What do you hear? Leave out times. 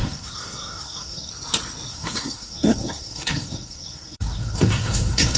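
Steel rebar and tie wire being handled and twisted at the crossings of a rebar cage: sparse faint metallic clicks and scrapes.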